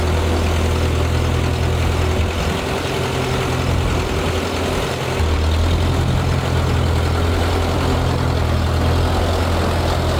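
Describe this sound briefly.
Four-cylinder diesel engine of a 1960 International B275 tractor running steadily under light load, with its loader holding a hanging engine hoist.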